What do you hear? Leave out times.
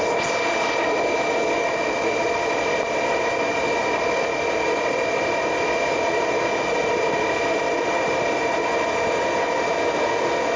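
Spindle of a Mori Seiki MV-1003B vertical machining center running.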